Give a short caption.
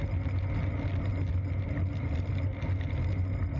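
Steady road and wind noise of a bicycle riding over wet pavement, picked up by a seat-post-mounted action camera, with a strong low hum under it.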